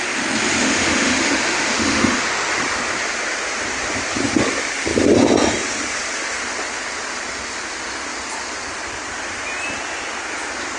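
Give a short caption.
Roadside traffic sounds: a vehicle engine swells and fades in the first part.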